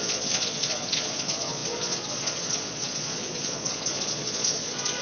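Steady rain falling on wet paving and puddles: an even fizzing hiss full of small drop ticks.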